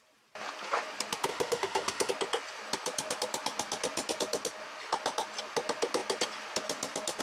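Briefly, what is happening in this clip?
Hand hammer striking red-hot steel held in tongs on an anvil, in fast runs of blows with short pauses: an old pick head being forged into a tomahawk.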